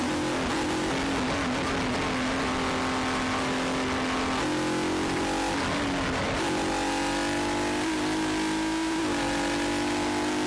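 Formula Jaguar single-seater's 3-litre V6 at full throttle, heard from on board, its pitch slowly climbing as the car gathers speed, over a heavy rush of noise.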